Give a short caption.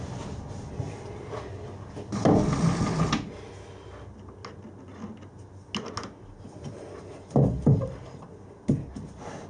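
Metal knocks and clinks of hand work at a lathe.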